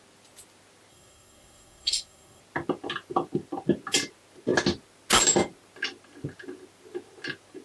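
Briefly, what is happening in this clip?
Gears and shafts of a Honda MT5 four-speed gearbox clinking and knocking against each other and against the crankcase as they are fitted by hand.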